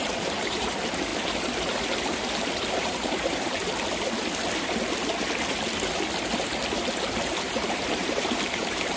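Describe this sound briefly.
Rain-swollen mountain stream running over rocks: a steady, even rush of water that does not change.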